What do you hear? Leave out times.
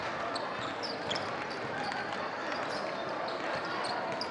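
A basketball bouncing on a court floor over steady chatter of many voices in a large hall.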